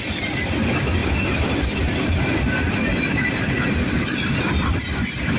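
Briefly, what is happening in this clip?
CSX mixed freight train of tank cars rolling past: steel wheels running over the rails in a steady rumble, with high-pitched wheel squeal coming and going.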